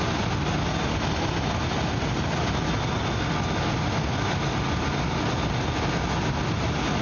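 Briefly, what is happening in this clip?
Steady cabin drone of an ATR 72-500's twin Pratt & Whitney PW127 turboprops and propellers, heard from inside the passenger cabin on approach to landing. The low drone is heavy and unchanging, with a faint steady whine above it.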